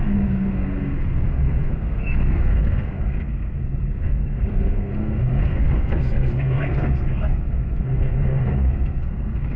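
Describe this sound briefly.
Subaru Impreza rally car's flat-four engine heard from inside the cabin under hard driving, revving up several times as it accelerates hard and dropping back between the pulls.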